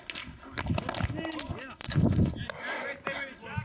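A mic'd-up infielder fielding a ground ball on infield dirt: scuffing footsteps, clothing rustle and a run of sharp clicks and knocks, with a heavier knock and rustle about two seconds in. Faint voices sound in the background.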